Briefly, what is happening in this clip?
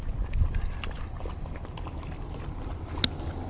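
Several puppies lapping water from a clear plastic container: a run of small wet clicks.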